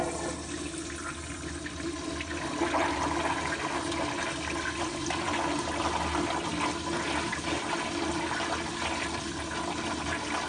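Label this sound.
toilet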